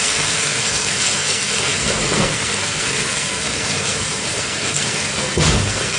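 Tofu frying in oil in a pan, a steady sizzle. One sharp knock about five and a half seconds in.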